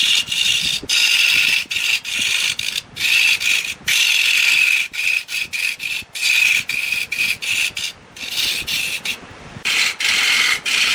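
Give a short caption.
Turning tool cutting into a spinning wooden blank on a lathe: a steady scraping squeal whose pitch drifts a little, broken by many brief drop-outs.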